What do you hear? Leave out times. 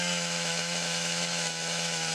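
Stihl MS661 two-stroke chainsaw idling with an even pulse.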